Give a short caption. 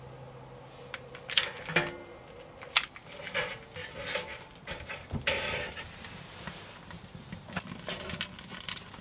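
Scattered metal clinks, knocks and rustling as the door of a small wood-burning tent stove is opened and the fire tended by hand.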